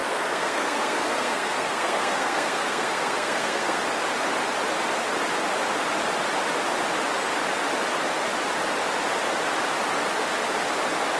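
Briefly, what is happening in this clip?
Steady rush of a mountain stream flowing over rocks.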